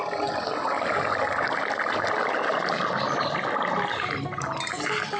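Bottle-gourd fish curry boiling in a large metal karahi: a steady, dense bubbling that swells about two seconds in and eases near the end.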